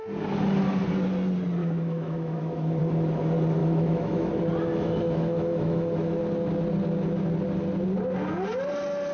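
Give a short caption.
Formula Renault 3.5 single-seaters' Zytek V8 engines running as the cars pull away down the pit lane one after another. Several engine notes overlap, mostly holding a steady pitch, with brief dips and rises in revs.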